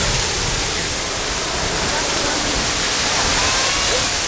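Grand Geyser erupting: a steady rush of water jetting up and splashing back down amid billowing steam.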